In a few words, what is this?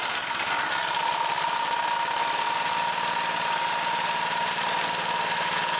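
small engine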